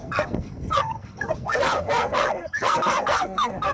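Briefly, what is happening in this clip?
Several small dogs barking loudly, one bark hard on the next, almost without a break.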